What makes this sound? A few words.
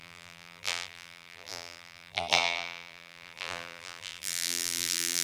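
water tap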